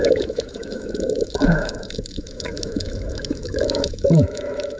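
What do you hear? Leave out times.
Muffled water sloshing and gurgling as heard by an underwater camera held just below the sea surface.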